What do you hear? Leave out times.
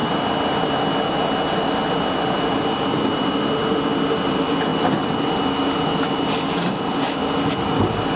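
New York City subway train heard from its front window as it pulls out of a station and runs into the tunnel: a steady loud running noise with a motor whine that rises in pitch as the train accelerates.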